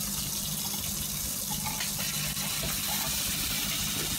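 Water running and splashing steadily into a basin, with a faint low hum underneath and a couple of light ticks. It grows a little louder about three seconds in.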